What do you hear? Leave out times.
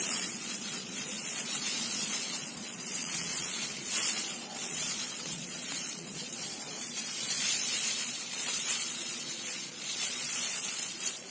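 Steady rustling and rubbing hiss of plastic-gloved hands working hair onto perm rods, with frequent small scratchy touches.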